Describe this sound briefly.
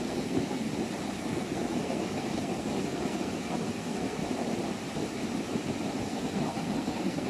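Water of a small waterfall on a mountain stream rushing steadily.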